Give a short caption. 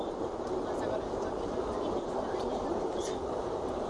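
London Underground train running, a loud steady rumbling noise heard from inside the carriage, with voices talking over it.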